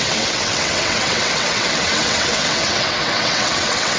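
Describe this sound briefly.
Small waterfall splashing into a pool, a steady loud rush of water.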